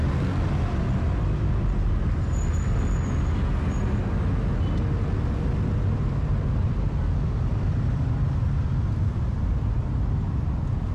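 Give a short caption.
Steady street traffic noise: a continuous low rumble of passing vehicles' engines and tyres.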